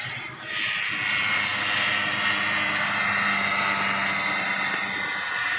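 Vintage two-stroke snowmobile engines running down a drag strip at a distance, a steady drone with a high hiss that fades off near the end.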